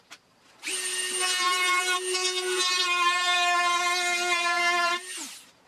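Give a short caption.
Handheld Dremel rotary tool running with a high-pitched whine as its bit works the wooden edge of an octave mandolin body.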